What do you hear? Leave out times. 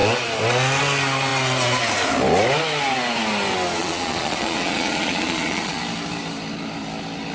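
Gasoline chainsaw revved in several short bursts.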